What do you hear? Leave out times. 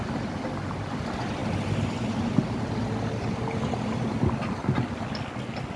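City street traffic: cars rolling slowly past on the road beside the tram tracks, a steady rumble with a few sharp clicks.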